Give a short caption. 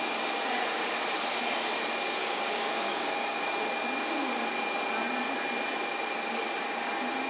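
N700 series Shinkansen pulling into the station, its cars running steadily past with a broad rushing rumble.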